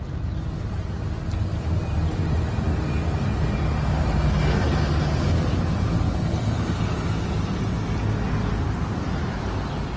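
Road traffic rumbling steadily, with one vehicle passing that swells to its loudest about five seconds in and then fades.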